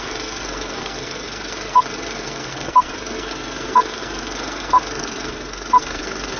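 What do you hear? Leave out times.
Old film-leader countdown effect: a steady film projector running.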